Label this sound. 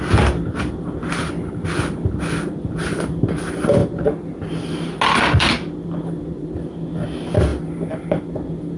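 pork rinds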